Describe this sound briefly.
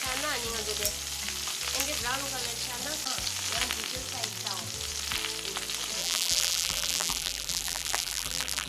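Pork belly pieces sizzling loudly as they fry in their own rendered fat in a pot, with no oil added.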